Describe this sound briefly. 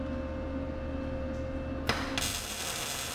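Welder laying tack welds on the rack and pinion mounts: three bursts of welding crackle.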